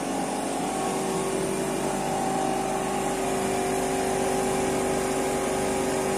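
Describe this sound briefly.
Foam-concrete block machine running, its motor turning a paddle that churns foam in a steel mixing drum: a steady machine hum with a few constant tones.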